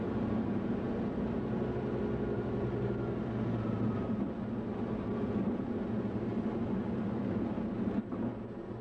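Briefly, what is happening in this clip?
Aircraft engine running steadily, heard from inside the cockpit as a constant drone with a rattling rumble.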